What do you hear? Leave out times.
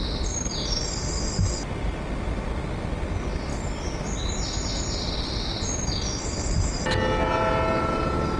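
Bells ringing.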